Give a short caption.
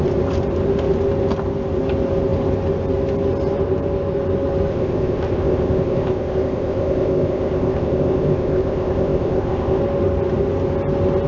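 Bobcat 337 mini excavator's diesel engine and hydraulics running steadily under working load as the bucket digs and dumps backfill, heard from the operator's seat, with a constant hum and a few light knocks.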